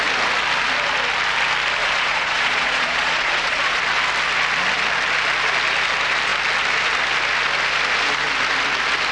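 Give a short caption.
Large audience applauding steadily and without a break.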